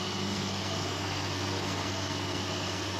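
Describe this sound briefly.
Komatsu PC200 hydraulic excavator's diesel engine running steadily under load as the machine crawls up the ramp onto a lowbed trailer.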